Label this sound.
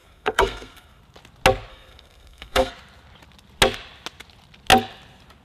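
axe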